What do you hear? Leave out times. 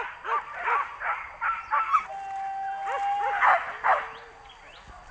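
Boar-hunting dogs barking and yelping in a rapid run.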